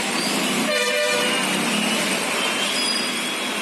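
A vehicle horn gives one short honk about a second in, over steady traffic noise as a bus drives through a flooded street.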